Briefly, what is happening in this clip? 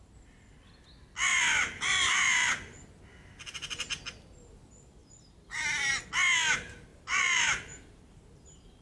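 A crow cawing in runs.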